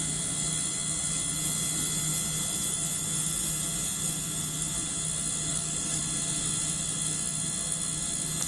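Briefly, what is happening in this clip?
Small circulation pump and tabletop ultrasonic cleaners running together.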